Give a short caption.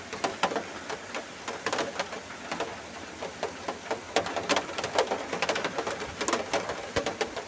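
Heavy rain hissing steadily.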